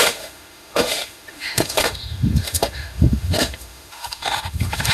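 A hand digging tool striking stones and packed soil in a trench: about five sharp knocks, roughly one a second.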